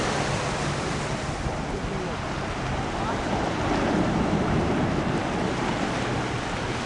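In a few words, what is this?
surf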